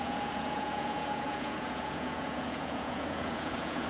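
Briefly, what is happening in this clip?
John Deere tractor engine running steadily under load while pulling a John Deere 592 round baler.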